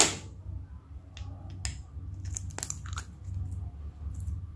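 Glossy slime squelching as it is handled and pulled from a glass bowl by hand. A loud sharp squelch comes just after the start, then scattered small sticky clicks and crackles.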